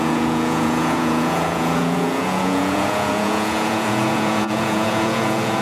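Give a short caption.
Toyota mud truck's engine running hard at high revs under heavy load in a tug-of-war truck pull, holding fairly steady with a few shifts in pitch.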